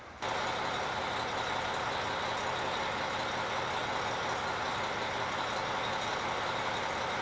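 Diesel multiple unit of the Hokuto limited express (KiHa 261 series) standing at the platform, its engines idling, heard as a loud, steady mechanical noise close beside the car. The noise starts abruptly about half a second in and stops abruptly near the end, leaving a quieter steady rumble and a couple of light clicks.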